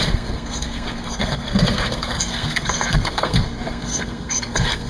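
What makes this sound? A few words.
taps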